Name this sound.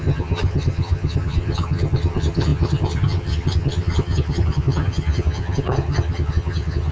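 stylus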